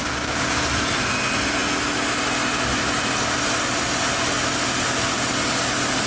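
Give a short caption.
Tormach CNC lathe turning 1018 steel with a Kennametal carbide insert, a steady machining sound.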